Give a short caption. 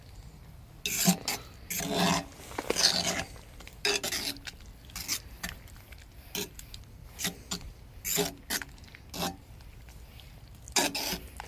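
Metal fork scraping and knocking against the inside of a cast-iron pot while stirring a thick stew: irregular short scrapes.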